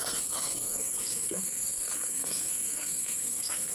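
A steady high-pitched drone of insects, with scattered faint rustles and clicks over it.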